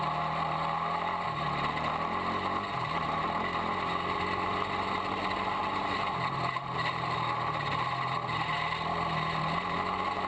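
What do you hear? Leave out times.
Yamaha YFZ450 quad's single-cylinder four-stroke engine running while ridden, its pitch rising and falling again and again with the throttle, heard loud and close from a camera bolted to the front of the quad. A steady noise from the mount and the wind is heard throughout.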